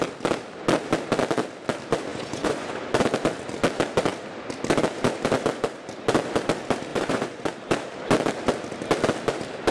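Consumer firework cakes firing together in a finale: a dense, unbroken barrage of bangs from shots and bursts, many a second.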